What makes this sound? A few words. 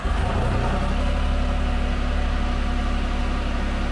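trike engine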